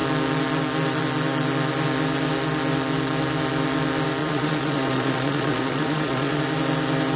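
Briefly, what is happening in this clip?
DJI S800 hexacopter's six electric motors and propellers whirring steadily in flight, picked up by the camera mounted on the aircraft. An even hum made of several steady tones over a rushing hiss, with no change in pitch or level.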